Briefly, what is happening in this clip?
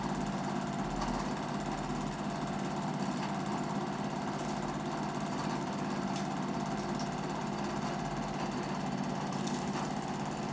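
A cine film projector running steadily: the unbroken mechanical whirr of its motor and film transport.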